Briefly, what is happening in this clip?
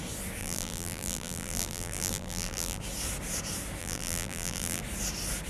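Chalkboard being wiped with a duster: repeated rubbing strokes across the board.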